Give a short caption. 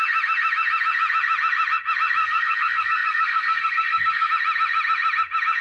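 Built-in siren of a Dahua active-deterrence dome security camera sounding a loud, rapidly warbling alarm, set off by its PIR motion sensor.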